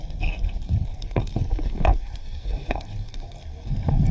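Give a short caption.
Underwater bubbling and gurgling over a low rumble, with scattered sharp clicks and knocks.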